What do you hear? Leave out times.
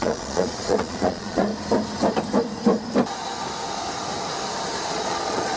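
Small narrow-gauge steam locomotives: first a rapid, even ticking as a tiny engine runs along the track.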